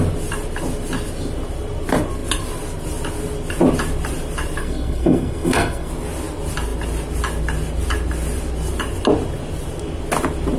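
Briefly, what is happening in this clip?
Wooden rolling pin and hands working a sheet of dough on a marble countertop: scattered light knocks and taps, about eight in all.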